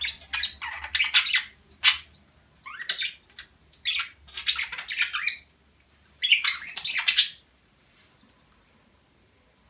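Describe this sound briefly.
Pet budgerigars calling.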